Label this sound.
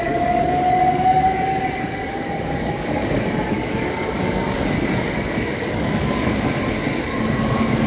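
electric train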